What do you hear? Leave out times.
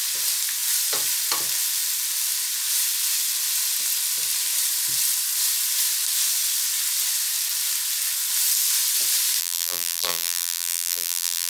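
Chopped vegetables sizzling in olive oil in a frying pan as a wooden spatula stirs them: a steady frying hiss with irregular scrapes and taps of the spatula against the pan.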